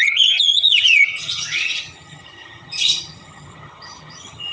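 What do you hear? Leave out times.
Oriental magpie-robin singing in about seven loud bursts of varied whistled phrases, with notes sweeping up and down and quick rising notes, separated by short pauses.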